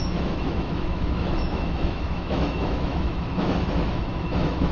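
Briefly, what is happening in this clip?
Kintetsu 6407-series electric commuter train running, heard from on board: a steady low rumble of wheels on rail with two faint steady whining tones and several separate sharp clacks.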